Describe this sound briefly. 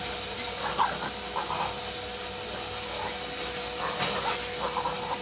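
A dog and a rooster scuffling.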